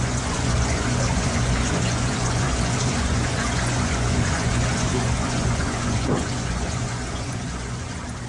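Steady running water, like a trickling stream, over a low steady hum. It fades out near the end.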